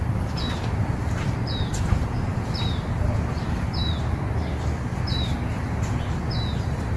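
A bird repeating a short, high, falling chirp about once a second, over a low steady background rumble.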